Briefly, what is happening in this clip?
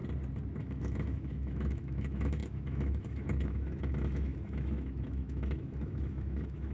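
Steady low rumble heard from a moving open chairlift.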